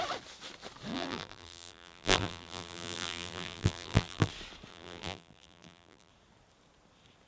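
A person shuffling into a tent on snow: fabric and gear rustling, with a few sharp knocks about three and a half seconds in. About five seconds in this gives way to a quiet campfire with faint, scattered crackles.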